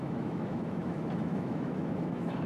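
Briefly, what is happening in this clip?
Cabin noise of an Airbus A380 climbing out after takeoff, heard from a window seat over the wing. It is the steady, deep roar of its four turbofan engines and the rushing airflow.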